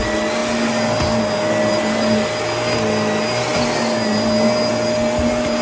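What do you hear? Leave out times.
Upright vacuum cleaner running steadily as it is pushed back and forth over carpet, its motor holding a constant hum, with a few soft low thumps as the nozzle moves.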